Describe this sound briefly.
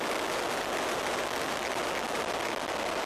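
Honda motorcycle engine running under way, its revs rising and falling several times through the bends and gear changes, over a steady rush of wind and road noise.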